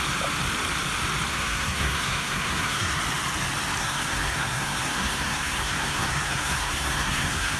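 Steady, even hiss with no distinct events; the fox pup makes no sound that stands out.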